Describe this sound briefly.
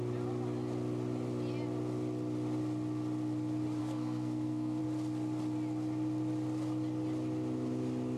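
Motorboat engine running steadily at speed, with water and wind noise.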